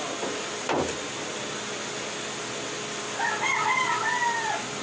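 A single sharp knock about a second in, then a rooster crowing once for over a second near the end, over a steady low hiss.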